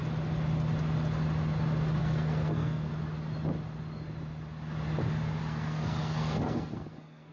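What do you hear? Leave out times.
Car cabin noise while driving at speed on a highway: a steady low engine drone over tyre and road noise.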